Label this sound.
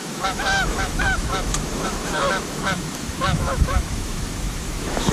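goose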